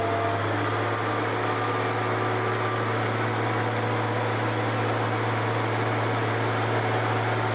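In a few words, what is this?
travel lift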